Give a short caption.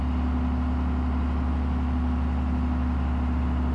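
John Deere 7610 tractor's six-cylinder diesel engine running steadily.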